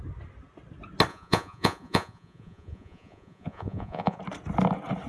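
Four quick, sharp knocks on a front door, evenly spaced, followed by a run of lighter clicks and rustling.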